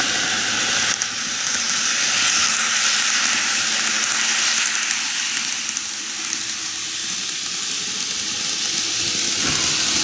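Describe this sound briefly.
TOMIX N-gauge model train (Meitetsu 8800 series Panorama DX) running on its track.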